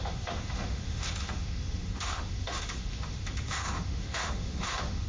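Socket ratchet clicking in short bursts of strokes as it turns fasteners on the carburetor of a Briggs & Stratton lawn mower engine, over a steady low hum. Just before the end the hum stops and a quicker run of fine clicks starts.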